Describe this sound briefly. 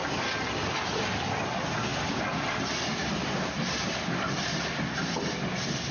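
Steam locomotives of Southern Railway livery, nos. 1638 and 473, working past at close range.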